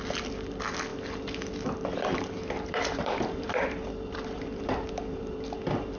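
Wooden spoon stirring chunky vegetables and stock around a whole chicken in a slow cooker, knocking against the pot: a scattering of light knocks and scrapes over a faint steady hum.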